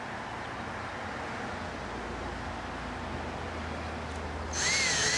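Steady background hiss, then near the end an electric drill's motor starts with a loud, high whine that rises a little and holds.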